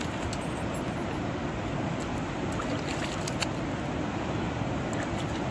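Steady rush of a river flowing, with a few faint small clicks over it.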